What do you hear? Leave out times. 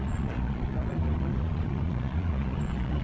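Outdoor street background noise: a steady low rumble of road traffic.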